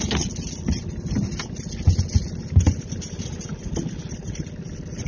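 A freshly landed striped bass flopping on a boat deck: irregular knocks and thumps, the loudest about two and a half seconds in, over a steady hiss.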